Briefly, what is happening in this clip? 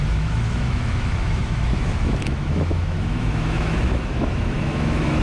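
City bus engine running loud from inside a non-air-conditioned bus, with wind and road noise through the open windows.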